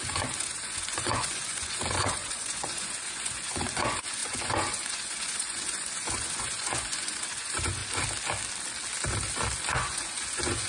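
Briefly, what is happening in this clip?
Vegetable fajitas sizzling steadily in a frying pan.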